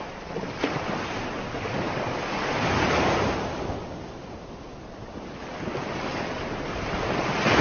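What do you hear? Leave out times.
Ocean surf.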